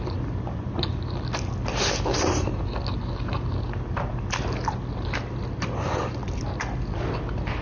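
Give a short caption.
Close-miked chewing and crunching of a mouthful of Indomie goreng fried noodles mixed with ketoprak, in irregular short bursts.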